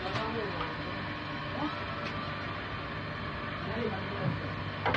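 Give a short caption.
Electric projector lift running as it raises the projector platform, with a steady hum.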